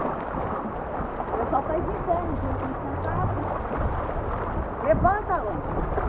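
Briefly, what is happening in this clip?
Fast, muddy river water rushing steadily past a bamboo raft.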